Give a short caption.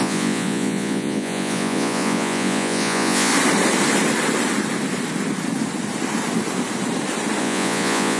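Small sea waves breaking and washing up a sandy beach.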